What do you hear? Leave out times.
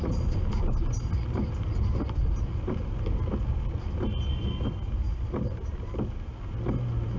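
Inside a moving car on a wet road.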